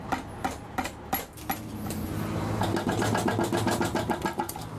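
Outboard lower unit being tapped to break it loose from the midsection once its bolts are out: a string of sharp knocks a few tenths of a second apart, then, after a short pause, a faster run of knocks, about six a second, a little past halfway.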